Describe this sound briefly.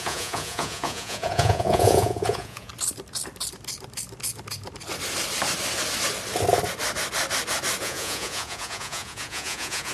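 Bristle brush scrubbing faded, hazed black plastic bumper trim with a heavy-duty vinyl cleaner, rapid back-and-forth strokes to lift dirt and white residue from the plastic.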